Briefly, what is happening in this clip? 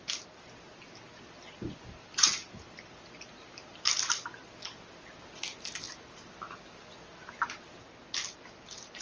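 Kittens playing with a dangled toy.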